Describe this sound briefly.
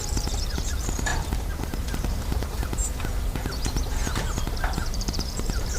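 Outdoor field ambience: a low wind rumble on the microphone, scattered faint clicks and knocks, and faint high chirping and trills that come and go.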